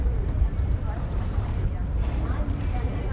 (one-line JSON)
{"title": "São Paulo, Portugal - Rio Tejo waterfront, Lisboa", "date": "2008-04-15 11:17:00", "description": "Rio Tejo waterfront, Lisboa. [I used an MD recorder with binaural microphones Soundman OKM II AVPOP A3]", "latitude": "38.71", "longitude": "-9.15", "altitude": "5", "timezone": "Europe/Lisbon"}